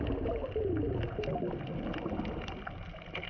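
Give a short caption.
Underwater sound picked up by a camera while spearfishing: muffled gurgling and rumbling water with many small clicks and crackles.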